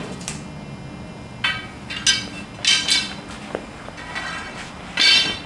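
Metal support poles being pulled from a puppet base, clinking and ringing as they knock against each other and the frame: about seven sharp, irregular metallic clinks, each with a brief ring, the loudest near the end.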